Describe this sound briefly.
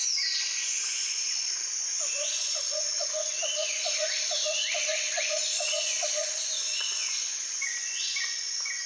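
Outdoor bird and insect chorus.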